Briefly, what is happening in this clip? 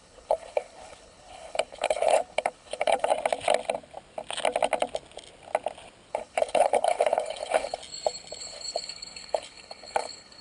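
Spinning reel clicking in irregular runs while a large northern pike is played on light 6-pound line.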